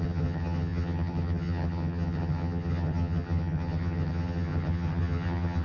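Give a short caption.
Steady, loud wind rush on the microphone of a camera mounted on a recumbent bicycle riding fast on a road: an even low rumble.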